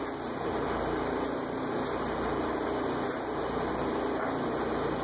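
Steady machine noise: a continuous hum and hiss, with a few faint light ticks over it.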